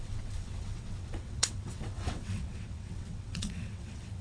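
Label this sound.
computer keyboard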